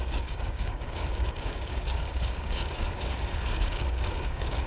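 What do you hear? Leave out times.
Piaggio MP3 500 scooter riding along, its running engine mixed with wind rushing and buffeting over the camera microphone.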